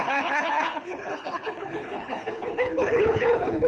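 Several men laughing heartily together, loudest in the first second and carrying on in short bursts.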